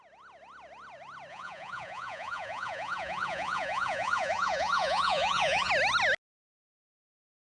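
Emergency vehicle siren in a fast yelp, its pitch sweeping up and down about three times a second and growing steadily louder, with a low rumble under it; it cuts off suddenly near the end.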